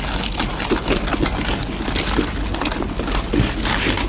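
Footsteps crunching and rustling through dry fallen leaves on a dirt path, an irregular run of small crackles.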